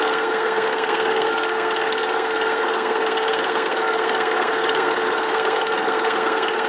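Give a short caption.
Film projector running: a steady, even mechanical clatter with a constant hum underneath, unchanging throughout.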